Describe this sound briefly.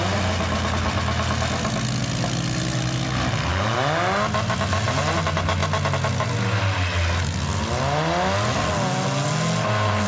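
Several demolition-derby cars' engines revving hard at once, their pitches rising and falling over one another in a loud, continuous din.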